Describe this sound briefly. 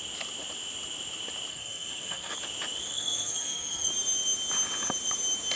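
Forest insects shrilling in a steady, high, even tone.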